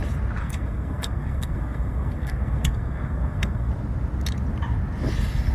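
Close-up eating of boiled lobster meat: mouth clicks and lip smacks scattered through the chewing, over a steady low rumble.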